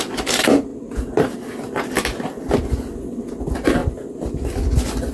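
Cardboard shipping box being opened by hand: packing tape ripped off and the cardboard flaps pulled open, in a series of short sharp rips and cracks, the loudest about half a second in.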